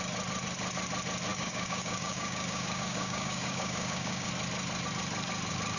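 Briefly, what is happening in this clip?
2004 Volkswagen Jetta's 2.0-litre four-cylinder engine idling steadily while misfiring on cylinder 3. The number 4 spark plug wire is pulled back from its plug, so the spark jumps the gap with a fast, light ticking over the engine.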